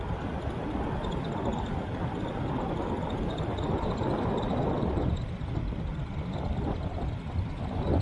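Wind rushing over an action camera's microphone and a road bike's tyres rolling on asphalt at downhill speed, a steady rumbling rush that grows louder near the end.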